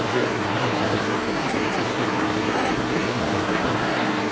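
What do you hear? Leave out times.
River rapids rushing over boulders: a steady, unbroken rush of white water.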